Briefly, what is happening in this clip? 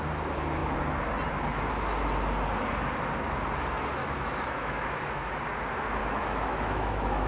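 Road traffic noise: vehicle engines running and passing.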